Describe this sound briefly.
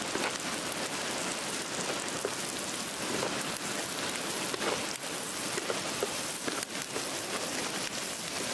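Sliced red chilies sizzling in hot oil in a wok, a steady crackling hiss.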